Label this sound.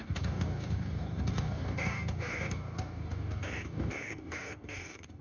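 scooter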